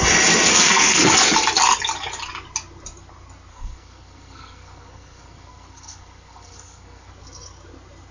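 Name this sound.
water tap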